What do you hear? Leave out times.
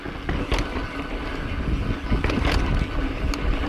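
Mountain bike rolling over slickrock sandstone.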